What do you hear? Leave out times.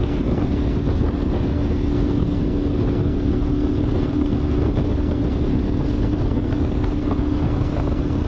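KTM 1290 Super Adventure S's V-twin engine running at a steady cruise with a constant drone, under a heavy rush of wind over the microphone.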